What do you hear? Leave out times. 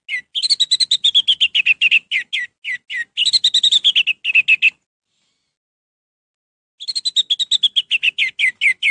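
Orange-headed thrush singing.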